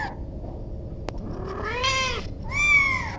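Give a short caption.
Kitten mewing.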